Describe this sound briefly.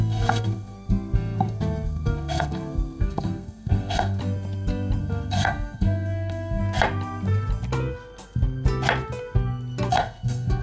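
Kitchen knife cutting through daikon radish onto a cutting board.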